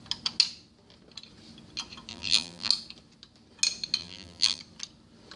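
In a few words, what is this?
wrench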